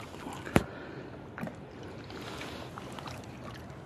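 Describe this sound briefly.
Shallow river water sloshing and trickling around a steelhead held on a rope stringer.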